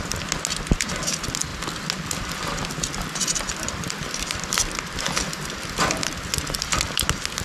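Charcoal fire crackling and popping under a wire grill grate, irregular sharp snaps over a steady hiss. Some clicks are metal tongs touching the grate as bread rolls are turned.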